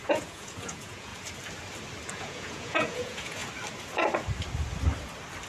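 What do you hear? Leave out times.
Chickens clucking: four short, spaced-out clucks.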